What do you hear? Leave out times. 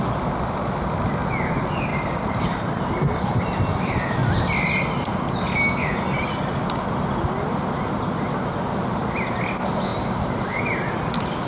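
Outdoor pond ambience: a steady low background noise with short bird chirps scattered through it, and a few faint clicks.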